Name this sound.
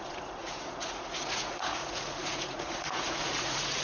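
tarp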